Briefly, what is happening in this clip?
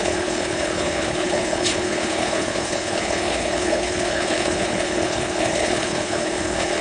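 Stand mixer running steadily, its flat beater turning through cake batter with a constant motor hum.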